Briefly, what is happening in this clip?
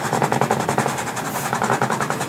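Felt-tip markers drawing lines on paper.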